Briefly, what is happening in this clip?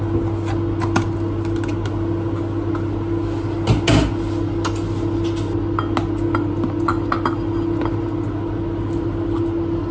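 Ceramic bowl and plastic food container clinking and scraping on a countertop, with light clicks over a steady appliance hum.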